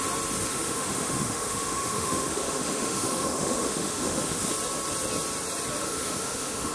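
River boat under way: a steady engine drone with a constant whine, over the wash of water along the hull.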